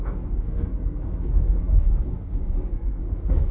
Narrow Gage Train Upper Silesia Poland
21 February 2009